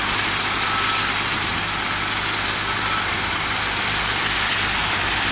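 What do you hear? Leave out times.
Diesel engines of a Cat 311D LRR compact excavator and a Cat 257B tracked skid steer running steadily while working.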